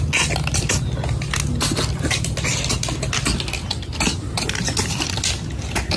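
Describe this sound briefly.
Snail shells clicking and clattering against steel plates and each other as several people pick up and eat cooked snails by hand: a dense, irregular run of small clicks and taps.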